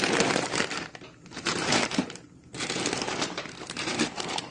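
Clear plastic bulk bags of nuts crinkling as they are handled and shifted, in three spells with short pauses about one and a half and two and a half seconds in.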